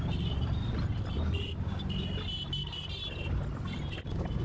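Busy street traffic: a steady low rumble of motorbikes and other vehicles, with short high-pitched horn beeps scattered through the middle.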